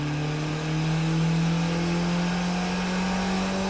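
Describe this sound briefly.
Turbocharged VW 1.8T 20-valve four-cylinder, fitted with a Garrett GTX3071 Gen2 turbo, making a full-throttle dyno pull at low boost with the boost controller off.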